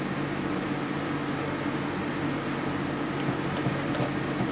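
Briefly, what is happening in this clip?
Steady mechanical hum of a room appliance.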